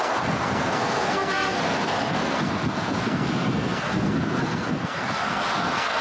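A lorry and trailer drives past on a highway with a steady rush of engine and tyre noise. A short horn toot sounds about a second in.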